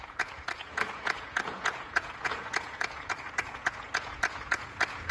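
Applause from many people on surrounding balconies, a spread-out wash of clapping, with one nearby pair of hands clapping steadily about three times a second. A low hum comes in near the end.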